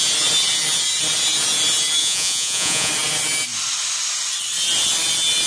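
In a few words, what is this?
angle grinder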